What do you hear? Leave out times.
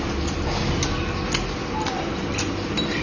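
Eating by hand: scattered small clicks and soft wet mouth sounds as fingers pick at food on a plate and the food is chewed.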